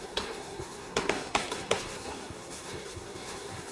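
Chalk writing on a blackboard: faint scratching strokes with a few sharper taps in the first two seconds.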